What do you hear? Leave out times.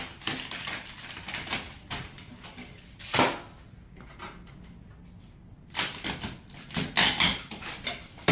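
Rotten, termite-eaten wooden ceiling boards being pulled down by hand: irregular bursts of wood cracking, knocking and rattling, in clusters with short pauses between.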